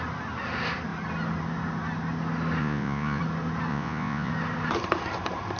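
Distant honking calls from a flock of birds over a steady low hum; the hum cuts off about four and a half seconds in, followed by a few sharp clicks.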